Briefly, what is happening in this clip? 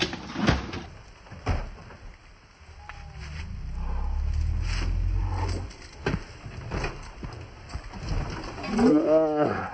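A car engine labouring up a steep dirt hill.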